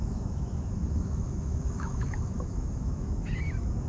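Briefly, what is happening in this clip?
Kayak on shallow water: a steady low rumble of wind and water.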